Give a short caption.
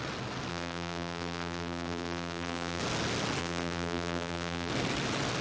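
The motors and propellers of an S650 hexacopter running in flight, heard from a keychain camera mounted on the aircraft itself.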